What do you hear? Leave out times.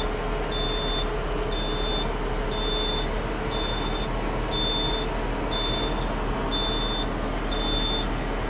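Compact tractor backing slowly across a timber bridge.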